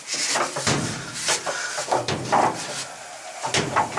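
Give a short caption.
Anode rod being worked down into the top port of an electric water heater: irregular metal clunks, knocks and scrapes as the rod, bent to clear the limited headroom, catches on the port and inside the tank. The knocking comes in bursts with short lulls between.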